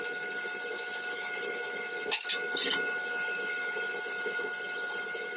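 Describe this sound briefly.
Scallops sizzling in a hot skillet.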